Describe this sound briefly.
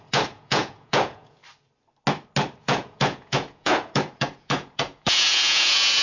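Corded angle grinder cutting through the sheet-metal door and wheel-arch panel of a Land Rover Discovery 2. Its motor whine dips and rises as the disc bites.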